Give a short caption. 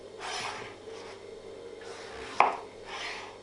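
Chef's knife slicing lengthwise through a courgette (zucchini) on a plastic cutting board: soft scraping strokes of the blade through the flesh and skin, with two sharp taps as the blade meets the board.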